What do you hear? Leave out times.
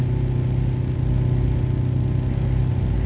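Passenger ferry's engines running at steady cruising power, heard inside the cabin as a loud, even low hum with a stack of steady tones above it.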